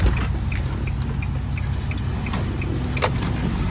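A car's engine and road rumble heard from inside the cabin as it creeps along at low speed, with a light regular ticking about three times a second and a single knock a little after three seconds in.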